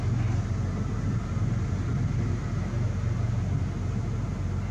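Steady low rumble with no sharp claps.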